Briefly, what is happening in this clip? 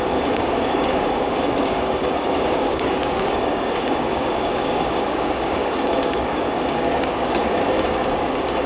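PHX Sky Train, a driverless rubber-tyred people mover, running at steady speed on its concrete guideway, heard from inside the car. A constant rumble with a few faint, steady whining tones over it.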